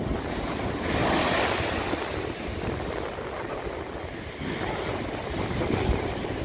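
Big cyclone-swell ocean waves crashing against a rock platform and washing across the rocks, surging louder about a second in and again around six seconds in. Wind buffets the microphone underneath.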